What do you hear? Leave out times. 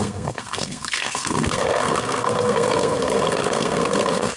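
Scattered crunching steps in dry leaf litter.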